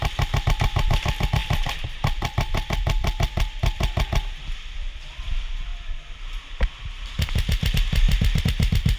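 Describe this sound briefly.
Airsoft electric rifle firing on full auto.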